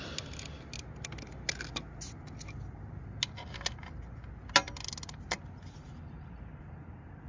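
Hand ratchet on a motorcycle's oil drain bolt giving a few scattered, separate clicks as the bolt is checked for tightness, with the sharpest click about five seconds in. A steady low hum runs underneath.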